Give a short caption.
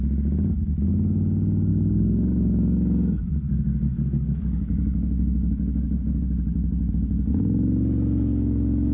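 Off-road vehicle engine running under load while riding.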